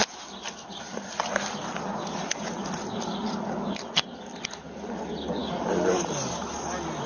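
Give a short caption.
Handcuffs being put on a woman's wrists behind her back, heard through a police body camera's microphone.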